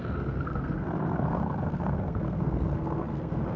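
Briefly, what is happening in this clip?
A steady low rumbling drone with a light hiss above it, an ambient soundtrack bed under the narration pause.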